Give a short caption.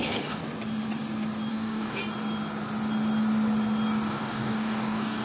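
Heavy diesel dump truck running as it backs up on a dirt road.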